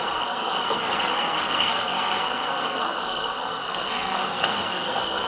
Galvanised stock wire fencing with the wind blowing a gale ... two contact mics pushed into the wire elements ... listening to the ensuing clatter on headphones was wonderful ...
Malton, UK, 25 December 2013